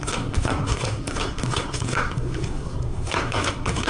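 A tarot deck being shuffled by hand: a run of quick, irregular card flicks and slaps over a steady low hum.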